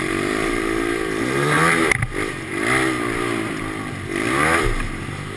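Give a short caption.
Kawasaki KLX110 pit bike's single-cylinder four-stroke engine, heard from on board, revving up and falling off again and again under the rider's throttle, with a few sharp knocks.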